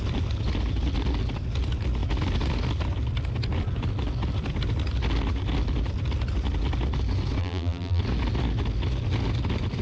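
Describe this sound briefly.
Steady wind rumble on the microphone: a constant low rumble with a hiss of outdoor noise above it, with no separate events.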